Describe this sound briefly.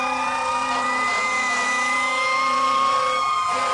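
Several fire truck sirens sounding at once, wailing up and down over each other.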